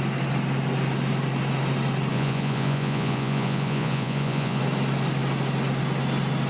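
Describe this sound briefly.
Helicopter in level flight, engine and rotor noise heard from inside the cabin: a loud, steady low drone with a wash of noise over it, unchanging throughout.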